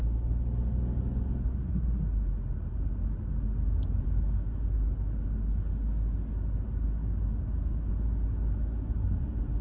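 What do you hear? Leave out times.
Car driving on a road, heard from inside: a steady low rumble of engine and tyres.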